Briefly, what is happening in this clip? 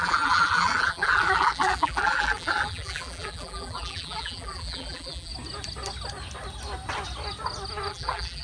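Chickens clucking and calling in a yard.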